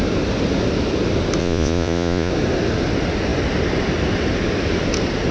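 Steady rushing roar of water pouring over a dam spillway and churning through the shallows below it, with a few faint clicks.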